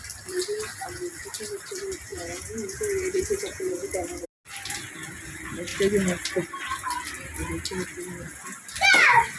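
Steady rain falling, with voices talking in the background, children's among them. About eight and a half seconds in, a single loud, short, wavering high cry cuts across it.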